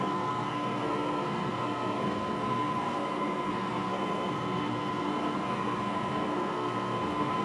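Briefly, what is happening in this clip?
Vertical milling machine running steadily with a constant whine while drilling a series of holes in a metal bar.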